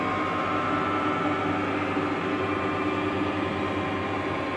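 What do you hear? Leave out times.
Sajo milling machine running: a steady mechanical hum with several held tones over a noisy background.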